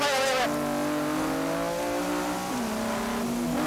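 Honda NSX V6 engine heard from inside the race car at speed, its note sagging slowly, dropping in pitch about two-thirds through and climbing again near the end.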